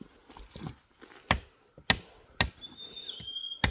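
A long stick beating down on the stone-slab trail: four sharp, separate blows, unevenly spaced, starting about one and a half seconds in.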